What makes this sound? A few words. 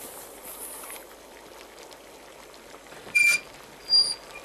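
tricycle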